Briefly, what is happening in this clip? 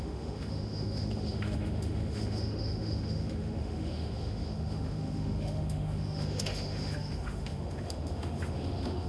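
Water sloshing and trickling over a low steady hum, with scattered small clicks.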